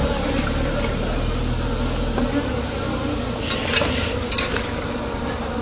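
Honey bees buzzing around an opened hive box, a steady hum, with a few light clicks and rustles a little past halfway as the wooden frame and comb are handled.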